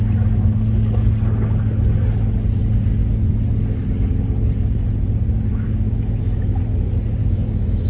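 A steady low engine drone. A short, rapid bird trill comes near the end.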